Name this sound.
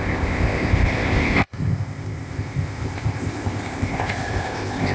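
tram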